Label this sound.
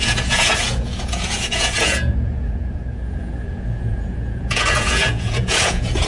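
pizza peel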